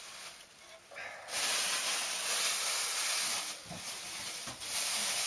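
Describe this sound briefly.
Plastic packaging rustling and crinkling close to the microphone as a subwoofer is unwrapped.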